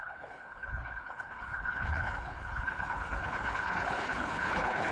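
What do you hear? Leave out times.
Tobu 8000-series electric train, set 8111F, running through the station without stopping.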